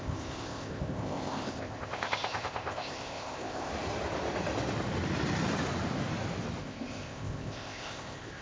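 Double-stack intermodal freight train rolling past close by: the steady rumble and clatter of steel wheels on rail under loaded container well cars, loudest about five seconds in.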